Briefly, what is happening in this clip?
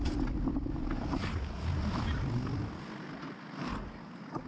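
Steady droning wind and road noise on a bicycle-mounted camera during a ride.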